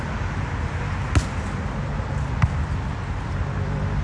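Two sharp slaps of a volleyball being struck by hand, about a second and a quarter apart, over a steady low background hum.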